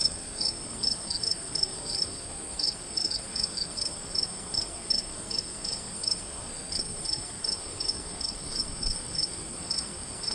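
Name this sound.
cricket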